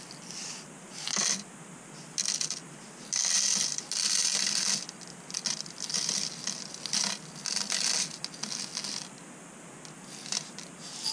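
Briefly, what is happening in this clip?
Placer gold flakes pouring from a small glass vial into a plastic weigh boat: a gritty rattling hiss in several short pours.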